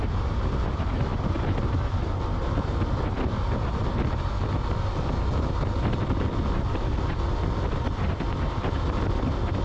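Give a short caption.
Steady road and wind noise of a car driving at speed.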